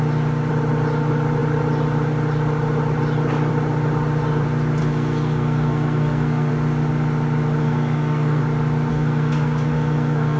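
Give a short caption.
Sanyo countertop microwave oven running: a steady electrical hum with its fan, with a few faint ticks. The kernels are heating and have not yet started popping.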